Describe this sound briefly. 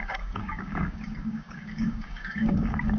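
Underwater sound picked up by a submerged camera: low, muffled water movement and gurgling with scattered short clicks and knocks as the diver moves.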